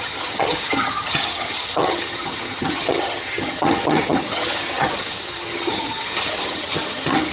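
Wooden spoon stirring sausage, diced potatoes and eggs in a frying pan while the eggs scramble, the food sizzling steadily. The spoon scrapes and knocks against the pan at irregular moments, about once a second.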